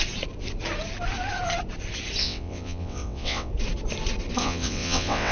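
A chicken gives a soft, drawn-out wavering call about a second in, among faint scattered clicks and scuffs.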